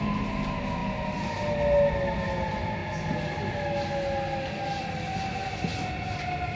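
JR Kyushu 811 series electric train heard from inside its motor car: the traction motor and inverter whine, several tones gliding slowly down in pitch as the train slows into a station, over the steady rumble of the wheels on the rails.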